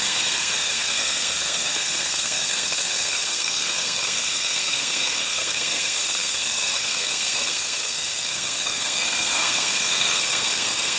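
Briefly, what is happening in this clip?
Dry-ice blasting gun spraying with a loud, steady hiss of compressed air, blasting weld spatter off a welding-station fixture.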